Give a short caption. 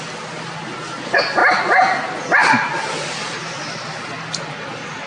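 Monkey calls.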